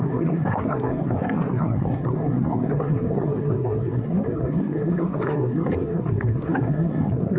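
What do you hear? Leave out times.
Aquarium water bubbling and gurgling: a steady low churn with frequent small irregular pops and plinks.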